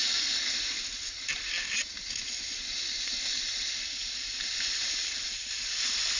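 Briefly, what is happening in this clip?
Snowboard sliding and scraping over packed snow: a steady hiss.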